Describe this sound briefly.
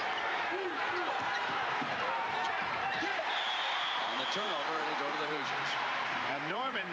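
Basketball being dribbled on a hardwood court under the steady shouting and chatter of an arena crowd, heard through an old broadcast tape recording.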